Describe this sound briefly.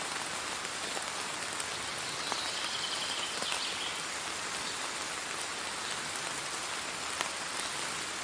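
Steady rain: an even hiss with an occasional louder drop tick.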